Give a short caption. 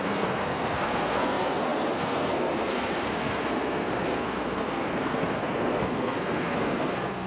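Wind rushing over the microphone of a camera on a motorcycle riding at road speed, a loud steady rush. Under it the motorcycle's engine hums faintly.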